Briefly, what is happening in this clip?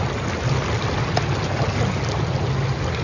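Steady rush of floodwater flowing over a road.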